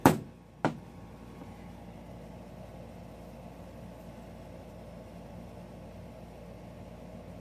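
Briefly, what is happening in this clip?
Hammer striking a center punch on a metal part to set punch marks.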